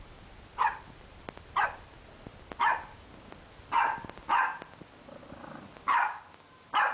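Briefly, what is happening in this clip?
English bulldog puppy barking at its own shadow.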